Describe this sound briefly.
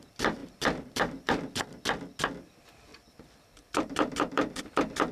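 A small paring knife chopping shallot on a chopping board, mincing it.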